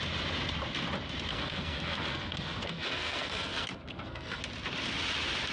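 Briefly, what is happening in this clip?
Heavy wind-driven rain pelting a vehicle's glass and body, heard from inside the cabin. A steady rush of rain and wind with a low rumble, dotted with sharp taps of drops striking the glass.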